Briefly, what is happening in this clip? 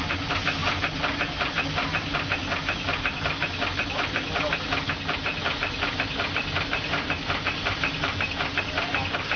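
Vertical reciprocating steam engine of a steam launch running steadily: a fast, even beat from its rods and valve gear, with steam hiss.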